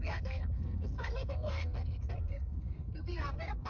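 Voices talking over the steady low rumble of engine and tyres, heard from inside the cabin of a moving Maruti Suzuki S-Cross.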